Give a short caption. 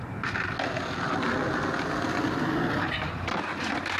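Skateboard wheels rolling on asphalt, broken by several sharp clacks of the board hitting the ground.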